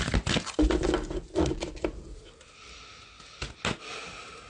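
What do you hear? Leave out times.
A deck of large oracle cards being shuffled by hand.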